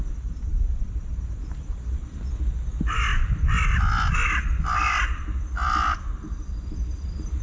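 A crow cawing: a quick run of about six short calls spread over some three seconds, starting about a third of the way in.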